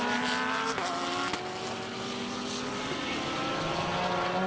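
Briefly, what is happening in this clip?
Race cars running at speed on a road course, several engines overlapping, each note rising in pitch and dropping back again and again.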